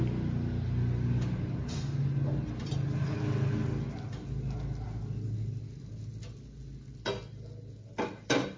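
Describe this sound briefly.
Pot of watermelon chunks boiling.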